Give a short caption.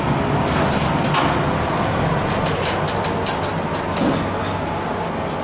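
Hydraulic elevator's sliding car doors working.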